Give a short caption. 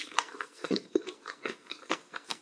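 Close-miked chewing of a mouthful of spicy beef small-intestine hot pot.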